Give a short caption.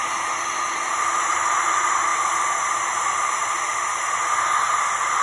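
BaByliss hand-held hair dryer running steadily on one setting: a rushing hiss of blown air with a steady whine from its fan motor.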